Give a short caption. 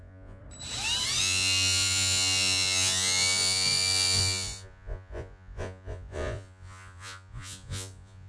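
Cordless drill running up to speed and boring rivet holes through stacked layers of leather into a wood backing block.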